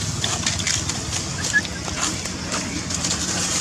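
Dry leaf litter rustling and crackling in scattered short clicks under walking macaques, with one brief high chirp just under two seconds in.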